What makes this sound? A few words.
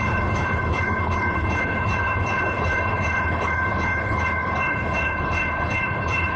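train horn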